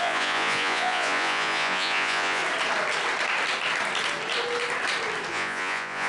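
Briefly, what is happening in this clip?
Audience applauding, the clapping fading gradually and thinning out, with a few faint voices mixed in.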